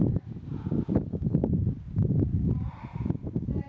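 Irregular low rumbling noise buffeting the camera microphone, surging and dropping every half second or so.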